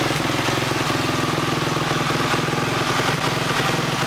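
Motorcycle engine idling steadily, with an even, fast firing beat.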